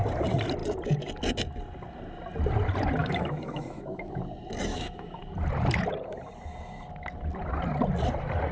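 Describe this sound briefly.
A commercial diver breathing in a surface-supplied diving helmet underwater.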